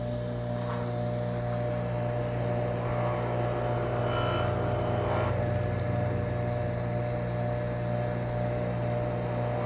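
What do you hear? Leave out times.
Harbor Freight bench-top buffer running with a steady motor hum. A few times the abrasive scuff-pad wheel scuffs against a urethane screwdriver handle, trimming dried acrylic paint off its surface.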